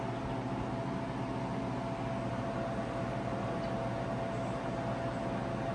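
Steady machine hum from a home freeze dryer, with a faint steady high whine over it.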